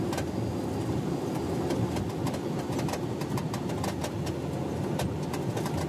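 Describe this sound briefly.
Bombardier Dash 8 Q400's Pratt & Whitney PW150A turboprop engines and propellers running steadily on the flight deck while taxiing, with many small clicks and rattles.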